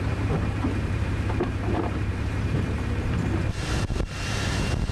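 A steady low hum with faint scattered sounds, then, nearly four seconds in, a cordless drill running on a helicopter's metal rocket pod, a high whine with a steady tone.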